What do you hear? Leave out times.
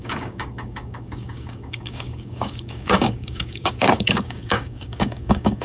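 Ladle tapping and scraping against a disposable aluminium foil pan as meat sauce is spread in it: a run of clicks and knocks.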